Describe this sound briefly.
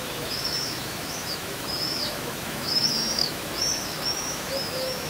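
A small bird calling.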